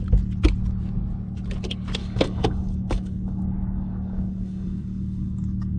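Steady hum of the boat's bow-mounted electric trolling motor. Over it, a run of sharp clicks and knocks in the first three seconds, and one more about six seconds in.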